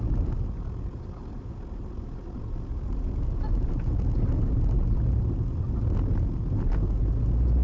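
Steady low road and engine rumble inside the cabin of a moving Maruti Suzuki WagonR. It eases off for a couple of seconds about half a second in, then comes back up.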